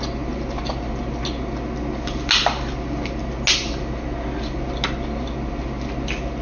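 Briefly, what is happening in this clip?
Close-up eating sounds from a seafood boil of crab, shrimp and corn: chewing with a handful of sharp clicks and cracks.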